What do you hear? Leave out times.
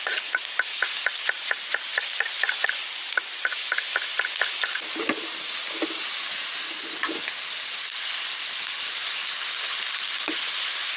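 Green peppers and onion sizzling steadily in oil in a large shallow steel pan over a campfire.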